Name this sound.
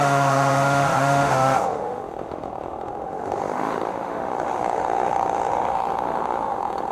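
chainsaw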